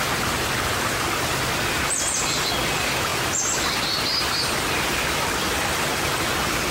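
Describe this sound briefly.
Forest ambience: a steady, even hiss with birds chirping at intervals. Some of the calls are short repeated trills.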